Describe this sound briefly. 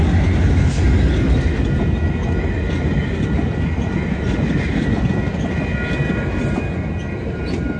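Level-crossing bell ringing in a steady pulse as a VIA Rail passenger train passes, hauled by F40PH-2D and P42DC diesel locomotives.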